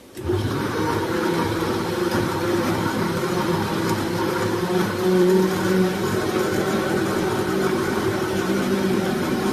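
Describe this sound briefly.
Electric mixer grinder running with its steel jar held down by hand, a steady motor hum.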